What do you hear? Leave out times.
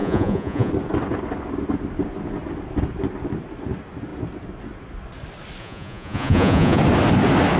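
Thunder over steady rain.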